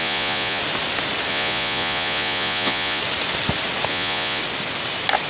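Steady outdoor hiss with a few soft ticks, and one short, sharp click about five seconds in as a rib is torn from a rack of grilled pork ribs.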